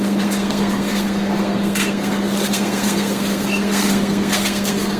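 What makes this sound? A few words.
coffee machine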